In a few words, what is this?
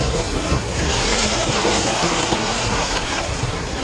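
wind noise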